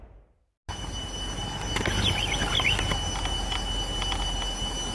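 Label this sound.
insects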